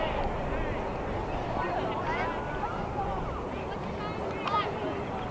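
Indistinct, distant voices of players and spectators calling across an open playing field, faint and scattered over a low steady background noise.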